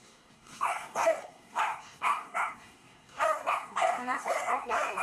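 Small Pomeranian-type dog barking repeatedly: a quick run of about a dozen short, sharp, high barks in clusters, starting about a second in.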